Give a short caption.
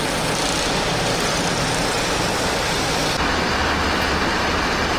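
Blizzard wind and city street traffic, a steady rushing noise that changes at several cuts.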